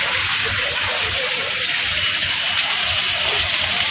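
Small fountain jets splashing into a shallow ornamental pool: a steady hiss of falling water.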